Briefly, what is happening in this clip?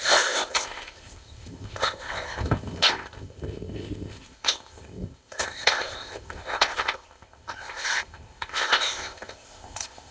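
Irregular metal clanks and scrapes of steel ingot moulds and freshly cast copper bars being knocked out, shifted and set down on a steel plate, some strikes ringing briefly.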